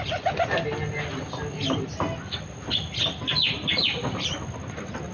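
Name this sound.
dove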